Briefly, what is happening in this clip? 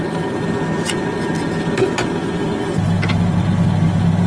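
Light clicks and taps of hands handling a roll of masking tape and a utility knife on a workbench, over a steady machine hum.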